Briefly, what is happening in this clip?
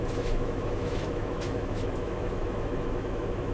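Steady machine hum.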